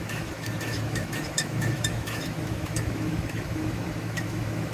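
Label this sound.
machine hum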